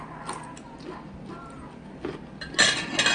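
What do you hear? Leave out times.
Close-miked eating: a metal fork clicking against glass plates, with chewing between.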